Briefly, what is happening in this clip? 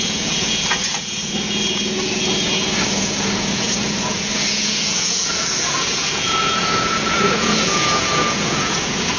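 Steady roadside street noise of passing traffic, with voices in the background and a few short knocks.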